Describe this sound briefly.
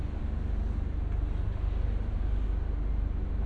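Steady low rumble of city traffic, an even hum without distinct events.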